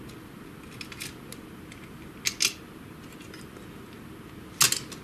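Light plastic clicks as an HP Smart Tank printer's belt-tensioner pulley holder is worked loose and pulled out of its sheet-metal frame: a few faint ticks about a second in, a quick double click about two and a half seconds in, and a sharper single click near the end.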